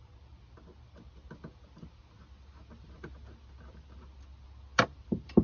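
Light clicks and ticks of a screwdriver and small wire terminals being worked on a battery shunt's terminals, with three sharper, louder clicks near the end.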